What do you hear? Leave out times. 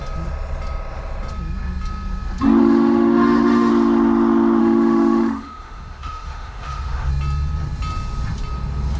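Steam locomotive No. 148's whistle blowing the grade-crossing signal.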